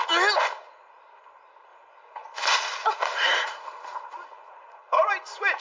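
A tennis racket striking a ball with a sharp crack right at the start, then another sharp hit about two and a half seconds in, with short voiced calls around them and a brief silence between.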